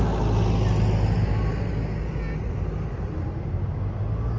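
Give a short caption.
Tractor diesel engines running as a convoy passes one after another, with tyre hiss on the wet road.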